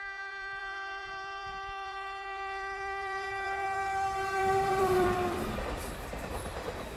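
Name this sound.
train horn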